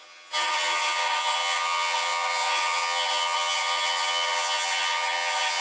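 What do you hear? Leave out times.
Freight locomotive's multi-chime air horn sounding for the road crossing ahead.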